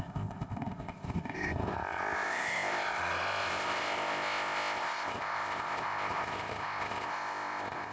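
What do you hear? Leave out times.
Yamaha RX100 two-stroke and Hero Splendor Plus four-stroke single-cylinder motorcycle engines running side by side, throttles blipped up and down over and over.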